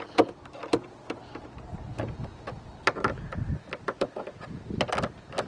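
Ratchet wrench working the nuts off a Jeep Wrangler JL's factory hood latch: irregular sharp metal clicks and taps, with a brief low rumble near the middle.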